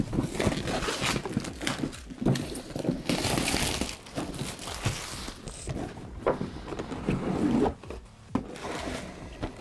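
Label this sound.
shrink wrap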